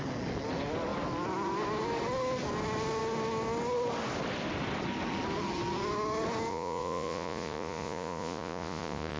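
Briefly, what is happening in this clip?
Off-road dirt bike engine revving hard under throttle, its pitch climbing again and again and dropping back as it pulls through the gears.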